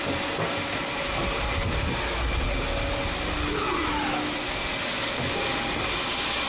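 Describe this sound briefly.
Machine-shop background noise.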